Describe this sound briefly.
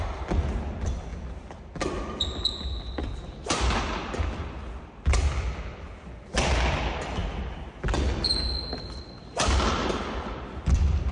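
Badminton rally in a reverberant hall.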